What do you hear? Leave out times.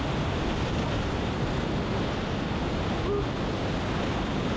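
Whitewater rapids rushing and churning steadily around a kayak, loud and close to the microphone.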